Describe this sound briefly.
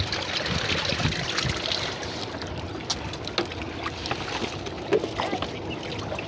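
Water splashing and dripping from a lifted bamboo-framed fish-trap net full of small fish and weed.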